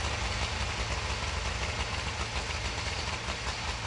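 Snowmobile engine idling steadily with a rapid low pulsing, flame showing at its exhaust.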